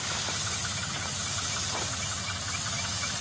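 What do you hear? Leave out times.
Tractor engine running steadily under a continuous hiss of pressurized pesticide spray.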